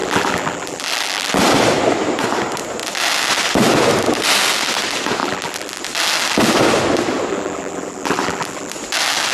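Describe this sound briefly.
Firework cake (T-Sky 'Black Blade', 16-shot, 200-gram) firing shot after shot.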